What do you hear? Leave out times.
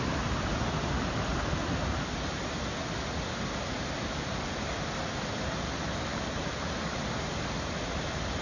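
Floodwater pouring over a concrete dam spillway and crashing into the churning pool below.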